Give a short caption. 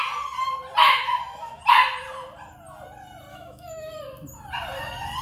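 Puppy whining and yelping in short calls that bend in pitch.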